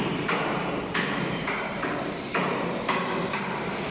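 Hammer blows on steel, about eight irregular strikes roughly two a second, each with a short metallic ring.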